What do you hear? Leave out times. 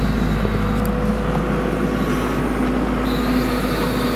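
Engine running steadily.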